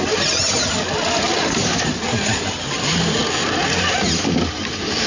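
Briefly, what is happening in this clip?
Small electric motors and gearboxes of tiny-scale RC crawler trucks whining, rising and falling in pitch as they are throttled over a log and dirt trail, with a few knocks.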